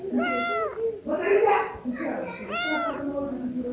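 Tabby cat meowing: two clear meows about two and a half seconds apart, each rising then falling in pitch, with a louder, rougher sound between them.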